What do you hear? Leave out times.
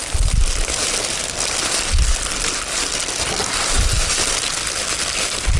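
Crinkling and rustling of disposable plastic gloves and banana leaf as hands fold the leaf around sticky rice and banana.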